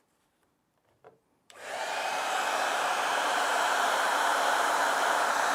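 Two faint clicks, then a hair dryer switches on about one and a half seconds in, its motor winding up and then blowing steadily and loudly. It is warming the leather of the work gloves so the Sno-Seal wax melts in.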